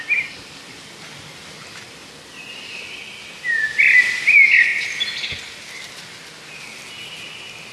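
Birds calling over a faint steady outdoor background: a short high call just after the start, then a louder run of quick, high chirping notes about three and a half seconds in.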